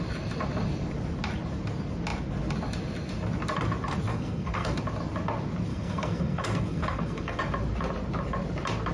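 Irregular small clicks and ticks of a hand screwdriver working screws into an overlock sewing machine's housing, a few each second.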